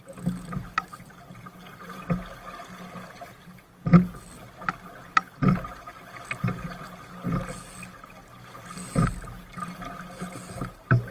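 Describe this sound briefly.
Small sailboat beating through choppy water: waves slap and splash against the hull.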